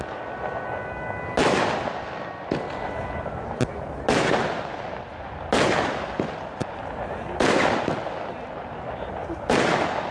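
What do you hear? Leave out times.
13-shot consumer firework cakes (Badar and Blaze Magnum) firing a volley of aerial shells.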